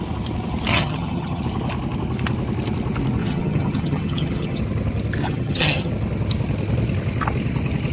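Hands sloshing and splashing in shallow muddy water while feeling for fish, with two sharper splashes, about half a second in and about five and a half seconds in, over a steady low rumble.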